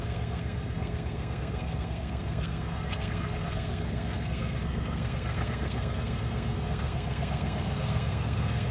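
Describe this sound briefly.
A pair of WDG3A diesel locomotives approaching, their ALCO 16-cylinder diesel engines running with a deep, low note that grows steadily louder.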